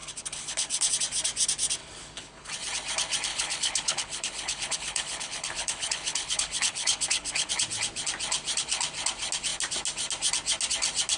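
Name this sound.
marker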